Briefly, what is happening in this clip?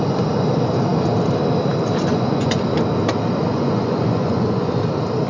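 Stovetop moka pot brewing espresso on a camp stove: a steady hiss as the coffee gurgles up through the spout, with a few sharp pops.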